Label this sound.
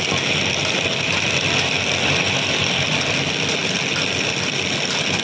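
lathe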